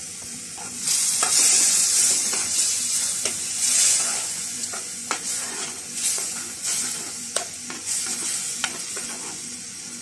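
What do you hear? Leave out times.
A metal spoon stirring and scraping through melted butter and a white dairy mix in a nonstick pan on the stove, with sizzling in the hot butter.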